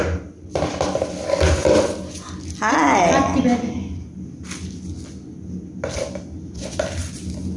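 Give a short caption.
Thin plastic crinkling and rustling in many small, irregular clicks.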